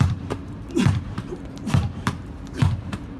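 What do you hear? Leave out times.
A soccer ball being struck over and over in a steady rhythm.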